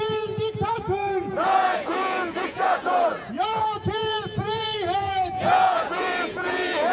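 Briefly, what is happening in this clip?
A crowd of demonstrators chanting slogans.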